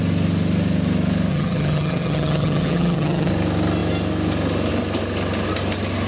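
Small diesel engine of a miniature-railway locomotive running steadily, its note fading from about halfway as the train pulls away. Light clicking of the wheels over the track joins toward the end.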